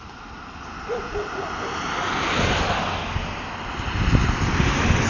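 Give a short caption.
Two cars driving past one after the other on an asphalt street.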